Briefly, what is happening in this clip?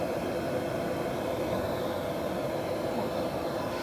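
Professional dog-grooming dryer blowing steadily through its hose onto a dog's coat, its sound shifting a little as the airflow moves.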